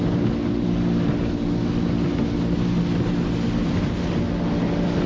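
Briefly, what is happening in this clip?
Small outboard motor on a Gheenoe running at speed, a steady engine drone with water rushing along the hull.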